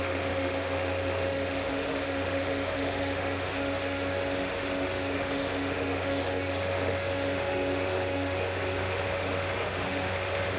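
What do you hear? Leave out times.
Shinic 9-inch electric fan's motor humming steadily on a cold start, slow to come up to speed; the owner puts the long start-up down to the motor lacking a start capacitor.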